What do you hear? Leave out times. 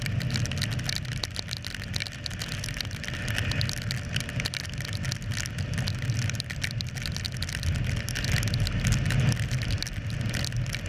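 Motorcycle at highway speed on a wet road: steady wind rushing over the camera's microphone, mixed with tyre hiss and spray from the wet surface and a low engine drone underneath.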